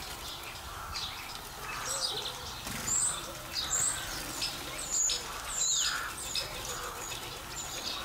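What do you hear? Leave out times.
Garden birds calling.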